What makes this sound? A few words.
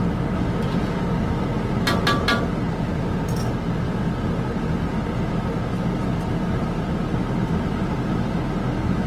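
wok utensil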